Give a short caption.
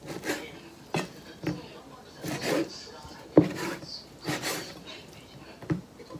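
Kitchen knife slicing raw pork on a cutting board: a run of irregular light knocks as the blade meets the board.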